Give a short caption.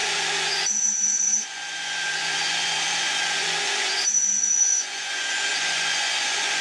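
CNC spindle with an 1/8-inch end mill cutting slots into a wooden billet on a fourth-axis setup.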